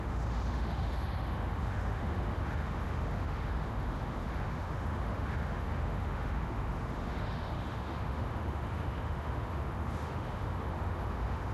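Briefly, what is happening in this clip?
Steady, quiet outdoor background rumble with faint, scattered bird chirps coming and going.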